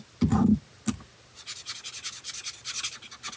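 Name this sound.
marker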